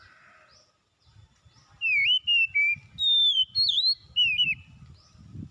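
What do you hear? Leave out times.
Oriental magpie-robin singing.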